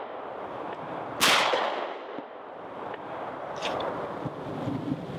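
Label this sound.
pistol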